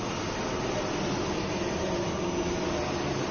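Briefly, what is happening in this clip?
CNC turning lathe running: a steady machine hum with a few held tones that shift a little in pitch.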